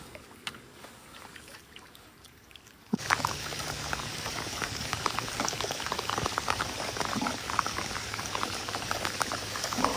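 Rain falling on open water, a dense, steady patter of drops that comes in abruptly about three seconds in. Before that there are only a few faint water drips.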